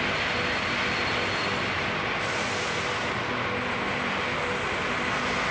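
Steady loud din of tile-factory machinery and conveyor lines, heard from a moving open cart, with a few faint steady hums in it. A short hiss about two seconds in.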